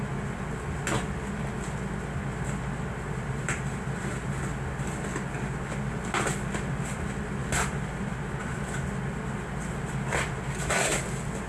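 Packing tape and cardboard being peeled and torn open on a taped shipping box: scattered short crackles and rips, the loudest a brief tearing sound near the end. A steady low hum runs underneath.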